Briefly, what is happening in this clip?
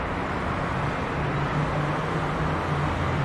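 Wet city street ambience: a steady hiss of rain and tyres on wet pavement over a low hum of engines, slowly swelling and easing as traffic passes.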